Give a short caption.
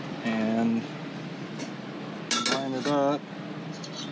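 Light metal clinks of notched chromoly tubing being handled and fitted against another tube.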